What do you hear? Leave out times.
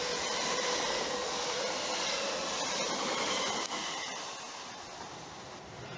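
Two coupled DB class 442 Talent 2 electric multiple units passing at speed, with a steady electric whine from their traction motors over the rush of the train.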